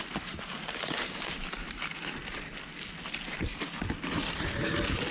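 Dry corn leaves and stalks rustling and crackling as they are pushed aside and handled while ears of corn are picked, with irregular sharp snaps and crackles.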